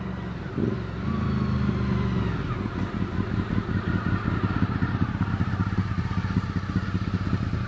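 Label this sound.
motorcycle exhaust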